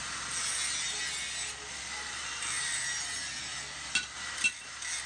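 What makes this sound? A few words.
hammer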